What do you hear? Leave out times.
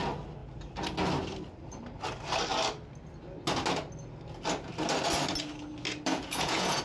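Steel bolts clinking against each other and against the aluminium crankcase of a 200cc loader rickshaw engine as they are handled and fitted into the case during assembly: irregular metallic clicks and taps.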